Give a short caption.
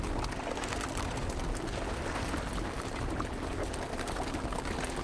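Water sloshing around a small open fishing boat: a steady rushing noise.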